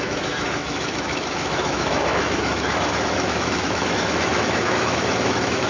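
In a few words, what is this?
engine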